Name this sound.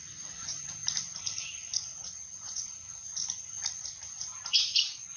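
animal chirps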